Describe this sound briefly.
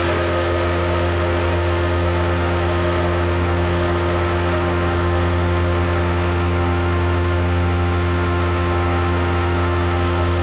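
Powered parachute's engine and propeller running steadily and loud in flight.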